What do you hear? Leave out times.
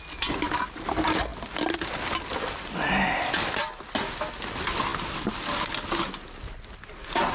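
Rummaging through trash in a metal dumpster: plastic garbage bags rustling and crinkling, with irregular clinks and knocks of bottles, cans and other rubbish being shifted about.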